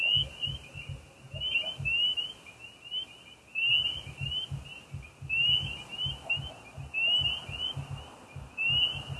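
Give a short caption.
Night chorus of crickets and frogs: a steady high-pitched chirping throughout, with a low, rapid pulsing trill that comes and goes in three long stretches.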